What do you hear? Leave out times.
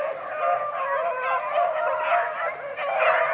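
A pack of beagles bawling and yelping together while running a swamp rabbit, many voices overlapping.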